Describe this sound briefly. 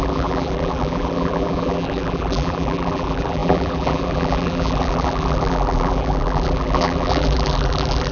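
Steady rush of wind on the microphone from riding an electric scooter, over the noise of city street traffic.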